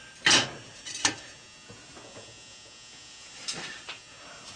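Metal clunks and knocks as an electric motor and its end bell are set down onto a steel tube stand on a steel workbench. There are two sharp knocks about half a second and a second and a quarter in, then two lighter ones near the end.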